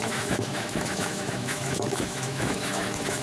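Hands squishing and kneading mashed boiled potato with breadcrumbs on a plate, in soft irregular strokes with small clicks. There is one sharp, louder knock against the plate a little over one and a half seconds in.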